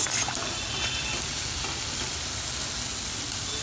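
Breaded potato tikki deep-frying in hot oil in a steel kadai, a steady sizzle. A brief clatter near the start, as the slotted steel ladle works in the pan.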